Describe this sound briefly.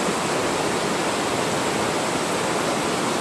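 Mountain valley stream rushing over rocks in a steady roar of water.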